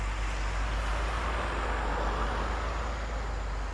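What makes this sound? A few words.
motor grader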